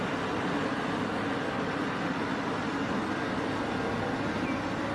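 Caterpillar 6015B hydraulic mining excavator running steadily as it loads sand into a dump truck: a heavy, even machine noise with a low hum underneath.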